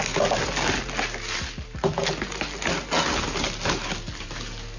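Packaging rustling and crinkling by hand in irregular bursts as a metal poster is unwrapped, tapering off near the end.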